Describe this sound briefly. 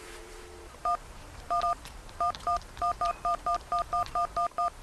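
Desk telephone.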